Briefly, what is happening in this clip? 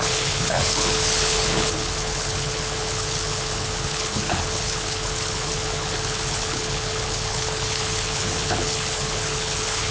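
Sliced mushrooms and onions sizzling in a frying pan.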